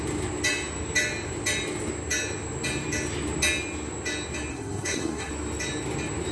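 Xanthan gum mixer running: a steady drive hum under short, high squeals that come about twice a second as the stainless steel stirring arms turn through the thick paste.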